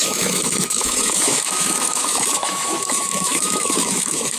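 Shallow pond water sloshing and splashing around a person wading in it and working a cast net by hand.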